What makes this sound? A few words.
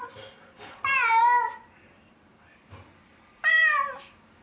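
cat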